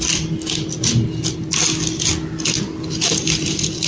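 A metal spoon scraping and pushing ground thandai powder (sugar, fennel and nuts) through a mesh sieve: a faint, irregular run of short scratchy strokes.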